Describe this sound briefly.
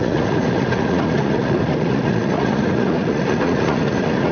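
Rail speeder (track motor car) running along the track, its engine and steel wheels on the rails making a steady running noise heard from on board.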